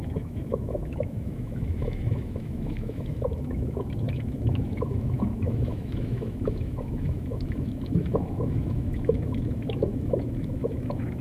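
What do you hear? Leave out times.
Underwater ambience: a low, steady rumble sprinkled with small irregular clicks and ticks.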